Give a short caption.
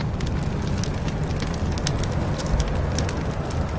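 Burning torches crackling: a steady hiss with scattered sharp pops.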